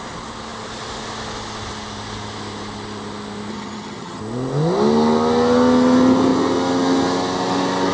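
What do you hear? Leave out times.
Outboard motor of a rigid inflatable boat running at speed.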